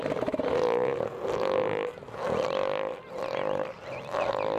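Southern elephant seals calling: about four drawn-out, throaty calls of a second or so each, with short breaks between them.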